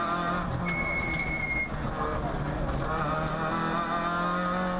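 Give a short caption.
Onboard sound of a Peugeot 106 rally car driven hard: the engine revs climb again and again, each climb cut short by a quick upshift.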